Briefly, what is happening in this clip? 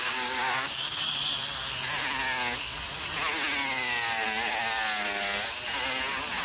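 Handheld rotary tool spinning a yellow abrasive wheel against walrus ivory: a high motor whine over a grinding hiss, its pitch sagging as the piece is pressed in and climbing back as pressure eases, over and over.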